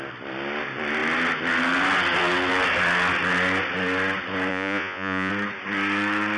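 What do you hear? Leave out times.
Motorcycle engine accelerating hard through the gears at speed, loud. The pitch climbs in each gear and dips briefly at each of several upshifts.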